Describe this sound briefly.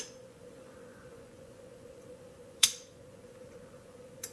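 Old pull-type solenoid switch being energized again and again.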